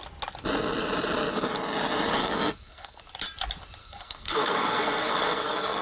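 Hand-held propane torch on a Coleman cylinder: gas hissing steadily, cut off after about two seconds, then three sharp igniter clicks and the torch lights and hisses steadily again.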